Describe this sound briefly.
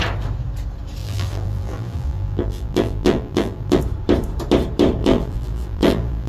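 Chalk writing on a chalkboard: a quiet start.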